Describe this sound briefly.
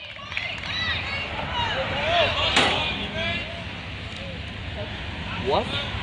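Shouting voices of players and onlookers at a box lacrosse game, scattered and fairly distant.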